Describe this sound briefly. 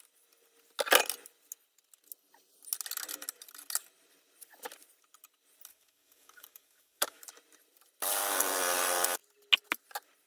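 Hydraulic shop press crushing the green metal housing of an old sewing machine: several short bursts of steady buzzing from the press, with sharp cracks and clinks of metal between them.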